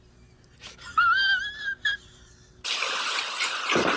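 A high, wavering whimpering voice, once about a second in, lasting about a second. From about three seconds there is a steady hiss with a few wet chewing clicks near the end.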